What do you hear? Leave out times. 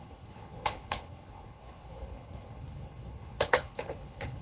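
Thin plastic water bottle crackling in a series of short, sharp clicks while someone drinks from it.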